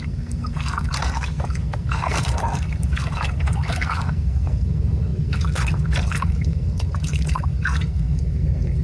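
Muddy water in a shallow hole splashing and sloshing irregularly as hands grope through it for fish, over a steady low hum.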